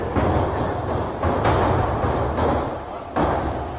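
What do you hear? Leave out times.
Wrestling ring canvas and boards taking heavy impacts from bodies and feet.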